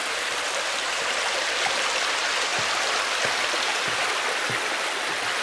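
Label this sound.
stream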